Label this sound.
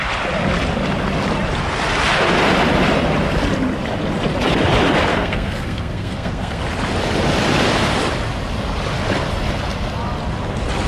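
waves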